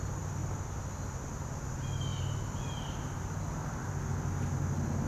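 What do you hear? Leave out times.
A steady, high-pitched chorus of insects chirping, with a few short bird chirps scattered through it. A low hum sits underneath.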